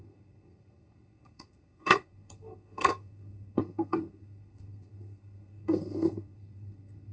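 Hard plastic toy bed frames knocking and clicking as they are handled and set down on a wooden table: one sharp knock about two seconds in, a few lighter clicks after it, and a short scrape a little before the end.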